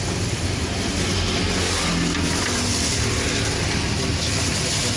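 Steady low rumble of street traffic running throughout, with brief crinkling of a thin plastic bag being handled about one and a half to two and a half seconds in.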